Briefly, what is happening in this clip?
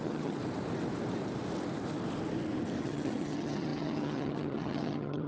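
Cabin noise of a Boeing 737-300 rolling out on the runway after landing: steady rumble and rush from its CFM56 engines and the wheels on the runway.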